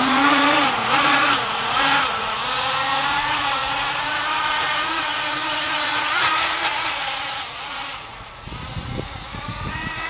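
Small nitro glow engine of a radio-controlled snowmobile running, its pitch rising and falling with the throttle, then fading away about eight seconds in.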